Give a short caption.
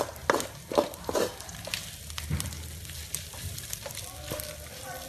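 Metal spatula scraping and knocking against a steel wok while stir-frying chicken with shredded lemongrass and lime leaves, the food sizzling underneath.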